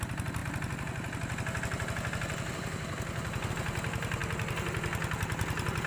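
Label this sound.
engine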